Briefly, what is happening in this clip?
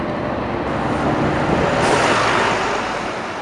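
Roadside traffic.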